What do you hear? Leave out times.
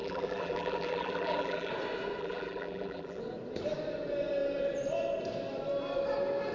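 A basketball bouncing on a gym floor during a wheelchair basketball game, with voices calling out in the hall.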